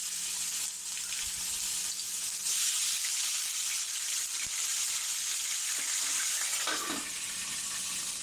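Ginger-garlic paste sizzling in hot oil and ghee with whole spices in a frying pan, a steady high frying hiss. Near the end a brief knock as a lid goes onto the pan, and the sizzling carries on under it.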